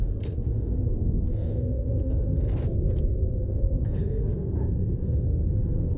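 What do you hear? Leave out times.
Steady low rumble of wind buffeting the microphone, over a few short crunches and clicks of footsteps on barnacle-crusted jetty rocks.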